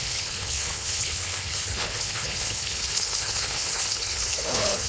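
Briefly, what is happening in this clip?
Sliced onion and other vegetables frying in a pot over an open wood fire, with a steady sizzling hiss.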